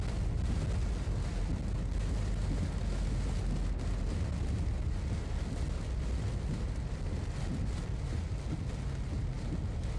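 Steady rain drumming on a car's windscreen and body over a low rumble of road and engine noise, heard from inside the cabin of a car driving through a thunderstorm.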